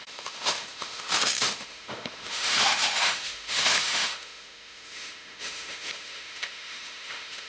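Plastic wrapping crinkling and rustling in several bursts as it is pulled off and crumpled, loudest about three seconds in. Faint crunching steps on gravel follow near the end.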